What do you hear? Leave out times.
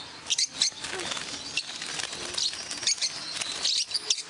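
A cage full of lovebirds chirping and squawking in short, high calls, mixed with sharp clicks and rattles as a hand reaches into the wire cage to catch birds.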